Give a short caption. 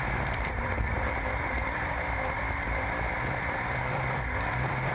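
Onboard sound of a sprintcar's V8 racing engine at speed.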